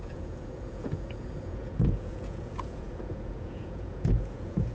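A few dull thumps on a car's windshield, heard from inside the cabin while the glass is washed with a squeegee: one about two seconds in and two close together near the end.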